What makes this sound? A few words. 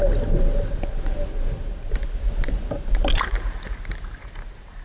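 water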